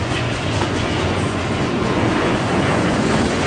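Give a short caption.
Norfolk Southern diesel locomotives pass with their engines running loud, a deep steady hum. Double-stack intermodal container cars follow, rolling by with a steady rumble and wheel clatter that fades slowly.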